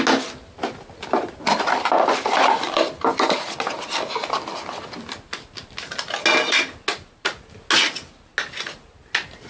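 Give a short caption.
A small plastic Nokia 100 mobile phone and its cardboard box being handled close to the microphone.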